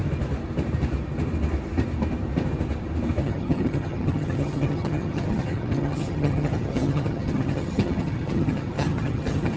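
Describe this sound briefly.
Passenger coach rolling out of a station and gathering speed: steady wheel rumble with clickety-clack over the rail joints, growing a little louder.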